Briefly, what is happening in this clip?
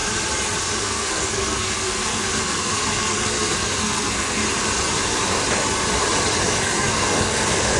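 BR Standard Class 9F 2-10-0 steam locomotive 92214 running tender-first into a station with its coaches. It makes a steady rushing rumble that grows louder as it draws close and passes alongside.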